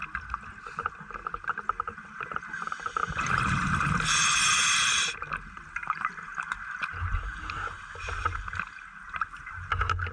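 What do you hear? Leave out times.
A scuba diver breathing underwater through a regulator.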